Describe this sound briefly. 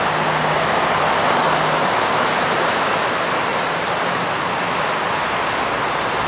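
Jet airliner engine roar: a Boeing 737-800 climbing out after takeoff.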